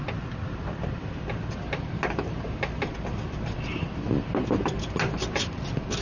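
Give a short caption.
Soldering work on a TV's LED backlight strip connector: faint scattered clicks and small taps of a soldering iron tip and thin wire against the connector pins.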